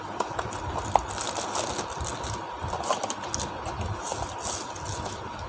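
Crinkling and rustling of plastic packaging bags as bundled cables and a GPS antenna are handled, with irregular crackles, a sharp click a little under a second in, and a steady low hum underneath.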